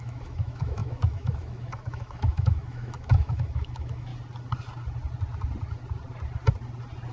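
Computer keyboard typing: irregular runs of keystrokes, with a sharper keystroke near the end, over a steady low hum.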